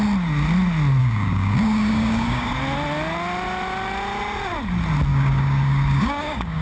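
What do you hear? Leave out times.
Nitro RC buggy's small glow-fuel engine, heard close up from on board, revving up and easing off again and again as the car is driven.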